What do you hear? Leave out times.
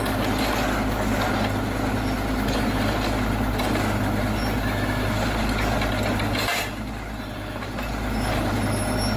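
Mini excavator and dump truck at work: steady diesel engine drone with a few sharp metallic clanks as the bucket drops rubble into the steel truck bed.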